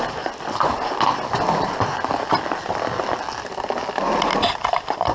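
A ridden horse's hooves clip-clopping on a rocky dirt trail, with irregular sharp strikes as hooves hit stone. The strikes are loudest about a second in and in a cluster near the end.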